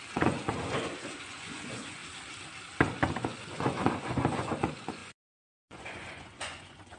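Frying pan of chicken slices and cherry tomatoes sizzling and bubbling after a glass of water is added, crackling in two spells over a steady hiss. The sound drops out briefly about five seconds in.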